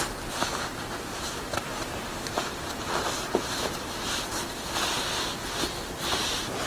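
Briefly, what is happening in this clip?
A ragdoll cat rolling and pawing at an office chair's base on a woven mat: fur and paws rustling and scraping on the mat.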